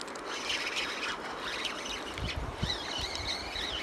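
A bird calling with a wavering, warbling call that starts about three seconds in, over a steady outdoor hiss and a few low handling thumps.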